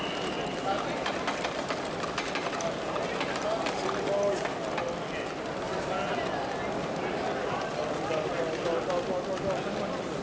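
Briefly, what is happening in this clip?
Indistinct chatter of many voices in a busy hall.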